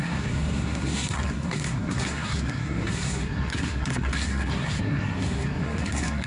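Steady low rumble of street traffic, with scattered light clicks and scrapes from a metal spoon and a newspaper cone being handled in a plastic bowl.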